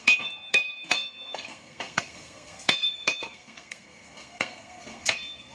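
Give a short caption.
Large butcher's knife chopping and striking beef on a wooden log chopping block.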